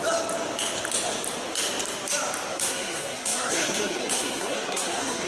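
Table tennis rally: the celluloid ball clicking sharply off rackets and the tabletop, about two hits a second, over the murmur of voices in a large hall.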